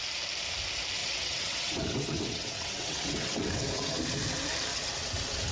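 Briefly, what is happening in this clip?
Food frying in hot oil in a pan: a steady sizzle, with frequent short scrapes and knocks as it is stirred and turned with a spatula.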